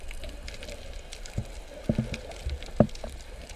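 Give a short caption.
Water sloshing and gurgling around a snorkeler's camera, with a steady low rumble and irregular knocks and clicks, a few of them louder.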